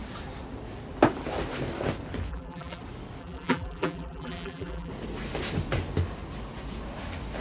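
Bodies and bare feet shifting and pressing on vinyl-covered foam mats during grappling: irregular thuds and scuffs, the sharpest a little under one and a half seconds in.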